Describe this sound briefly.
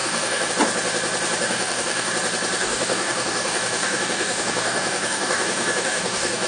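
A steady mechanical hum, even in level throughout.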